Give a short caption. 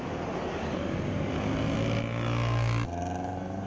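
City street traffic with motorcycle and scooter engines passing close by, one engine's pitch rising as it approaches.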